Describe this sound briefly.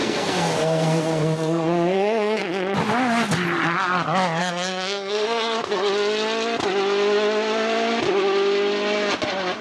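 Rally car engines revving hard, pitch climbing and falling back again and again through gear changes, as several cars in turn accelerate past on tarmac stages.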